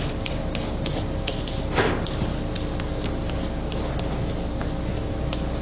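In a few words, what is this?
room tone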